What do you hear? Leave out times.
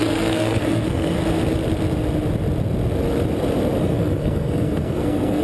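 Paramotor (powered paraglider) engine running steadily in flight, its hum wavering slightly, with air rushing past.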